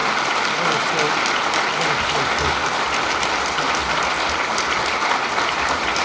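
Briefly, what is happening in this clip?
An audience applauding.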